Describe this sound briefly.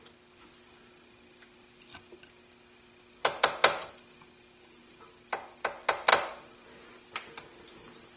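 Light clicks and clinks of hand-painting tools, a brush and small hard items knocking against a paint jar or the tabletop.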